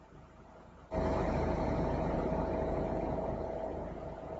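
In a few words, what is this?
room tone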